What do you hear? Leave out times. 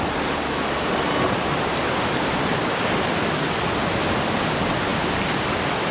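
River rapids.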